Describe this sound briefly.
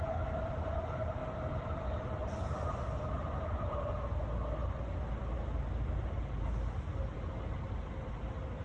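An AirTrain JFK car running along its guideway, heard from inside the car: a steady rumble with a motor whine that slowly falls in pitch.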